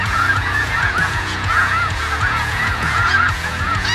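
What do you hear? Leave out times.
A large flock of snow geese calling overhead: a continuous clamour of many overlapping high honks.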